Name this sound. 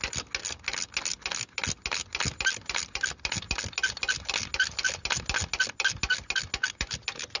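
ratchet wrench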